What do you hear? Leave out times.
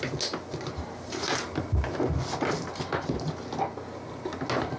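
Handling noise: scattered clicks, taps and a short rustle as a Dremel flexible-shaft handpiece is picked up and positioned against a chip clamped in a bench vise. The rotary tool is not running.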